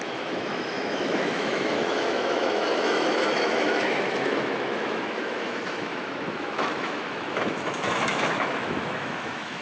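A tram passing on steel rails, its rumble swelling to a peak about two and a half seconds in and then fading, with a few wheel clicks and a brief high squeal near the end.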